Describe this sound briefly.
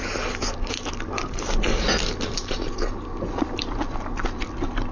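Close-miked eating of whole marinated raw shrimp: biting and chewing through the shells in irregular crunches and crackles, with several louder bites spread through.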